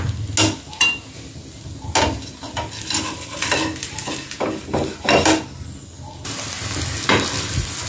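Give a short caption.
Garlic paratha batter frying in ghee on a nonstick pan, with a faint sizzle and scattered sharp clicks and scrapes of a spatula against the pan.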